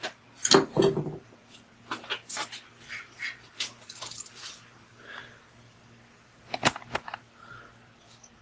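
Scattered metallic clicks, clinks and knocks as hand tools and a bicycle fender are handled, the loudest knock about half a second in.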